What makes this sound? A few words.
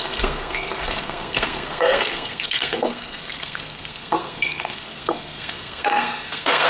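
stirring pot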